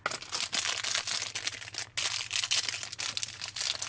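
Crinkly plastic blind-bag wrapper being crumpled and torn open by hand: a dense crackle with a short break about two seconds in.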